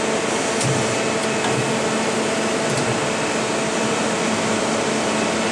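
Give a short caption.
Forest Line CNC floor-type boring mill running under power: a steady mechanical whir and hum with several held tones.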